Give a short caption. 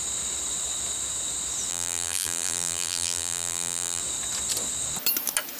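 Ratchet and socket clicking, with metal tools clinking, as alternator mounting bolts are tightened.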